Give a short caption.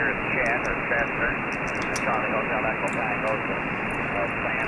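Receive audio from a FlexRadio on 40-metre single sideband: steady band noise cut off sharply above about 3 kHz, with a weak station's voice faint under the hiss.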